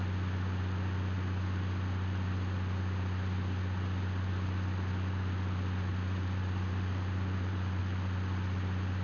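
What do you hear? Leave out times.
Case IH CVX 150 tractor running at a constant speed, a steady deep hum that does not change.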